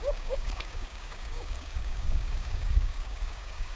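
Stream water running steadily from a small waterfall, with splashing at the water's surface and a heavier low rumble from about two to three seconds in.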